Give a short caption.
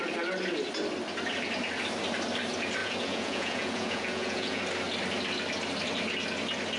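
Hot oil in a wok over a gas burner: a steady hiss with faint crackles and a low hum.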